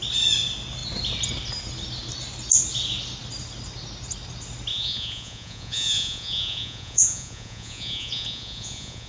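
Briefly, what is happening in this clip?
Wild songbirds calling.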